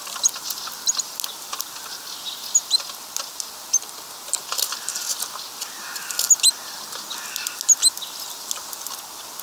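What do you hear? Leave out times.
Great tits pecking and hammering at peanuts through a mesh feeder bag.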